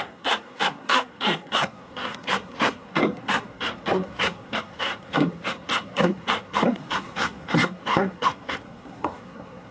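DeWalt cordless drill-driver working a screw through a transducer flush mount into a fiberglass boat hull, in a regular series of short rasping pulses about three a second. The pulses stop about eight and a half seconds in, and two more come near the end.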